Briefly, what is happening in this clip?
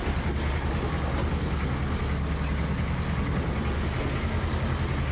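Ursus C-330M tractor's two-cylinder diesel engine running steadily at an even, unchanging pitch.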